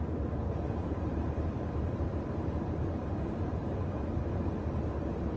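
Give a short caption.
Steady drone of engine and airflow noise inside a KC-135 Stratotanker's boom operator station in flight, heavy in the low end.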